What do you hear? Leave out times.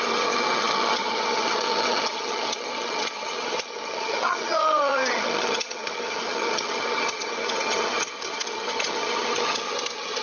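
A Presto PopLite hot-air popcorn popper runs with a steady fan-motor whine while kernels pop inside it.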